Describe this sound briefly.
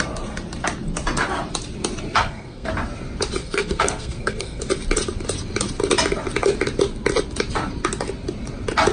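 A spoon scraping and tapping the inside of a small plastic cup of sambal oelek to get the last of the chili paste out: many quick, irregular scrapes and clicks.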